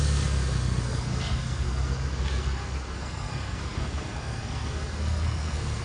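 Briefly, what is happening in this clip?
City street traffic: a steady low rumble of passing vehicles.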